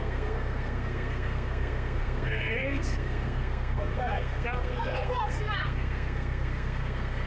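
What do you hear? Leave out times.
A narrowboat's diesel engine idling with a steady low throb.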